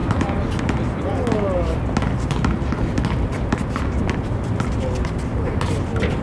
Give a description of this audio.
park opposite of the pacific design centre, north san vicente boulevard, west hollywood, early afternoon; children playing basketball; distant trafic;